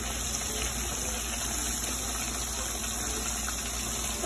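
Breaded chicken tenders frying in hot oil in a pan: a steady sizzle of bubbling oil.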